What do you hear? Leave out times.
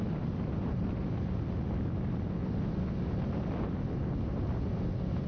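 Small outboard motor on an aluminium skiff running steadily at speed, with wind buffeting the microphone.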